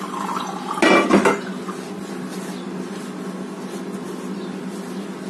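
A metal mixing bowl knocking and clattering as dough is kneaded in it by hand: a quick cluster of about three knocks about a second in, then only a faint steady hum.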